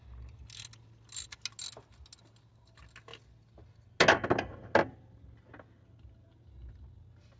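Socket wrench ratcheting on a 24 mm deep socket to loosen the oil pressure switch on a Toyota 1NZ-FE engine: scattered sharp ratchet clicks, then a louder run of clicks and clatter about four seconds in.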